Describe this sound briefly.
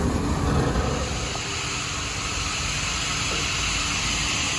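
Steam-hauled train behind locomotives 3265 and 3526.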